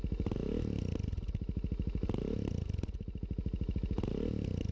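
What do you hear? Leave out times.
Suzuki DR-Z400S single-cylinder four-stroke engine, with a Higashi aftermarket exhaust, idling while the throttle is blipped again and again.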